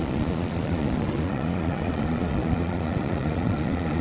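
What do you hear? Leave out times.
Ocean surf washing onto a sandy beach: a steady, even rush of breaking waves.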